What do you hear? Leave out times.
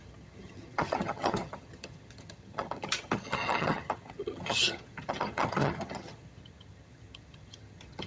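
Handling noise at a 12-volt socket: plastic clicks, knocks and cable rustling from hands working a USB car charger and its cable, in four short clusters with pauses between.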